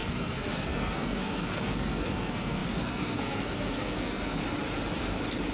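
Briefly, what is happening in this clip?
Oriented PVC pipe extrusion line running.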